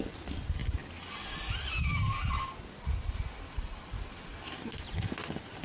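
Lionesses feeding on a wildebeest carcass: low rumbling sounds come and go, the loudest about two seconds in, with a short wavering call at the same moment and a few sharp clicks about five seconds in.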